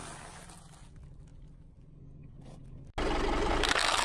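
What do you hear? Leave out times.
Car tyre rolling over objects.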